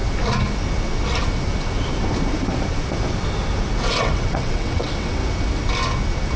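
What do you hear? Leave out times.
Chimney inspection camera cable sliding up through a towel as it is pulled hand over hand.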